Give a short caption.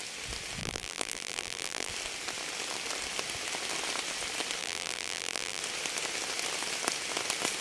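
Steady rain falling on a surface, an even hiss with scattered drop ticks.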